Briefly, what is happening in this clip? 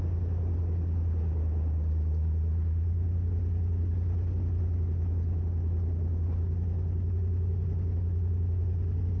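Vehicle engine running steadily at low revs while driving.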